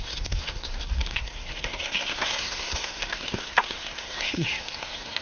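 Battered morel mushroom pieces frying in hot oil in an electric deep fryer: a steady sizzle with scattered small pops, swelling a little about one and a half seconds in.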